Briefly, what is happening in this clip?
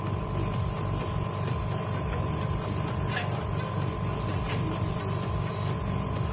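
A machine running steadily: a constant low, pulsing rumble with a fixed hum above it.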